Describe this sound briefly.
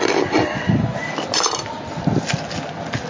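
Kitchen prep knocks and clinks: a cleaver striking a wooden cutting board as it chops ginger, and sliced aromatics and leaves set onto a ceramic plate. A handful of sharp hits come at uneven intervals.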